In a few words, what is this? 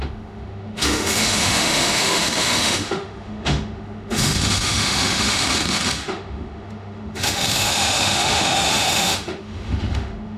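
MIG welder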